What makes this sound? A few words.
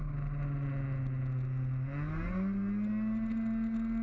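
scooter engine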